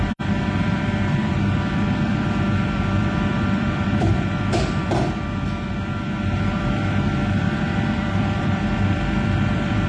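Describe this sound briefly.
Steady droning hum of commercial kitchen ventilation, with a few short clinks and knocks of food being handled on the steel trolley at scattered points.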